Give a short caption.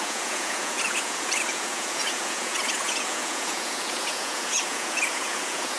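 Steady rush of a waterfall and river flowing over rocks.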